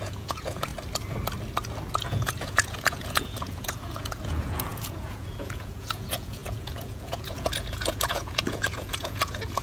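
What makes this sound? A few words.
monkey chewing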